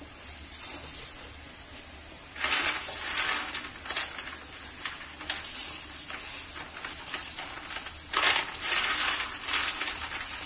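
Roasted peanuts rubbed between the palms over a steel plate to crack off their papery red skins: dry rustling and crackling in repeated bursts, starting about two and a half seconds in.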